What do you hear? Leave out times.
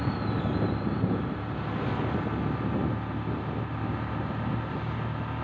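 On-board sound of a motor vehicle travelling along a road: a steady engine hum under continuous road and wind noise.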